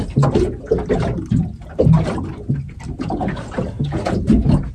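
Water lapping and slapping against the hull of a small fishing boat, in irregular uneven bursts.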